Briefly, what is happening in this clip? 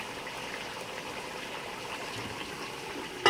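Large aluminium cooking pot, its lid and a ladle clanking.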